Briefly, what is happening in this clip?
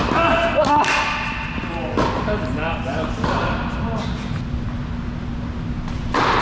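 A tennis rally on an indoor hard court.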